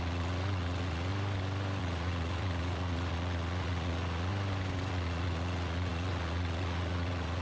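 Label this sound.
lawn mower engine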